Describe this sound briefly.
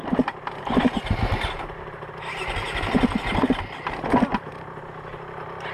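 KTM enduro dirt bike engine running and revved in short throttle blips as the stuck bike is worked free of the grassy bank.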